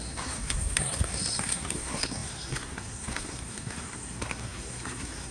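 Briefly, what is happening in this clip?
Footsteps of a person and a dog walking on a paved path, faint, with scattered light clicks and a thin, steady high-pitched tone underneath.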